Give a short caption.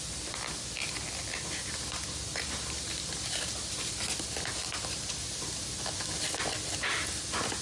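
Paper being folded and creased by hand: faint, irregular crinkling and rustling with small crisp clicks.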